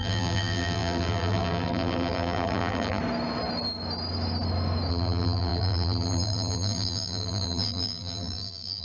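MBTA commuter train passing close by: the diesel locomotive's steady low rumble, then the coaches rolling past, with a high, wavering wheel squeal from about three seconds in.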